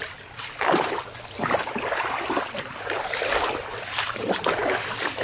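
Footsteps splashing and sloshing through a shallow stream, several irregular splashes, the loudest about a second in.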